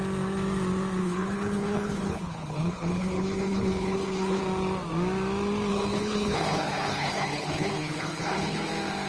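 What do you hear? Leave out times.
Petrol chainsaws running and revving as carvers work wood, more than one at a time, the engine pitch dipping and climbing back up again and again. The mix shifts abruptly a few times.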